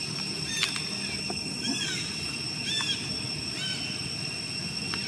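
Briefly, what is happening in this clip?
Forest ambience: a steady high-pitched insect drone.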